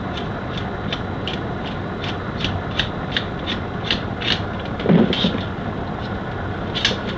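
Light metallic clicks and rubbing from the action of a Tomahawk pump-action shotgun as it is handled half open during disassembly: a scattered string of small ticks, with a louder click near the end.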